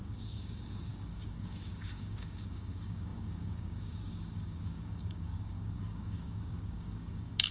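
Light metallic clicks and scrapes as a LOOK Keo Blade pedal spindle and its bearing are handled and worked with a small hand tool, with one sharp, much louder click near the end.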